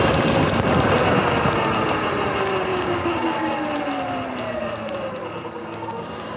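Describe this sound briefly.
Sur-Ron Light Bee electric dirt bike's motor and drive whining.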